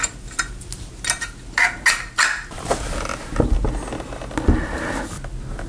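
Small clicks and scrapes of an Allen wrench working the screws on a vertical laptop stand's adjustable dock, followed about three and a half seconds in by a few dull knocks as a laptop is set into the stand's slot.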